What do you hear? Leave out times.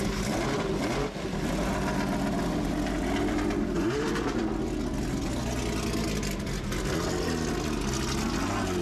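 Homemade 5-litre V12 engine idling steadily.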